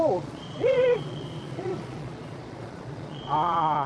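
Short, hoot-like shouted calls from people's voices, rising and falling in pitch: one at the start, one about a second in, and one near the end. A thin steady high whine sounds under the calls twice.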